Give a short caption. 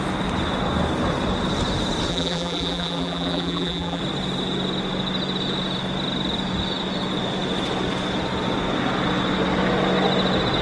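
A long train of Qube grain hopper wagons rolling past, the wheels clattering steadily.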